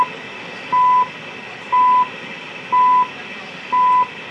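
Shortwave time-signal beeps received on a Zenith 8S661 radio: two short pips at the start, then a steady one-per-second pure tone near 1 kHz, each beep about a quarter-second long, four in all, over a light bed of receiver static.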